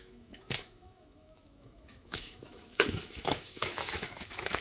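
Plastic shrink wrap on a product box being picked at and peeled by hand: a few faint scattered clicks, then from about three seconds in a run of crinkling and rustling.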